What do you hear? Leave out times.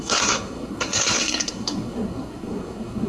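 Small hair accessories rattling and clicking as a hand rummages through a plastic basket.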